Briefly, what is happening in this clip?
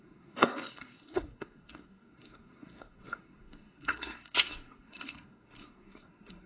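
Pieces of fried chicken fillet tipped from a metal bowl onto salad leaves and spread out with a fork: soft wet squelches and irregular clicks of the fork and bowl rims.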